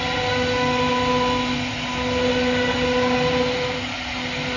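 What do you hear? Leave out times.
CNC router spindle motor running with a steady high whine while the bit carves a relief pattern into wood, the cutting noise swelling and easing as the bit moves through the cut.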